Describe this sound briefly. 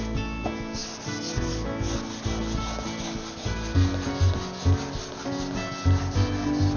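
Sanding block with sandpaper rubbed by hand back and forth over a plywood cabinet panel, scuffing down a dried coat of sanding sealer before the urethane top coat.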